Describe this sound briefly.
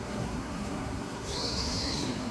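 A bird calling repeatedly with short, loud, down-slurred calls.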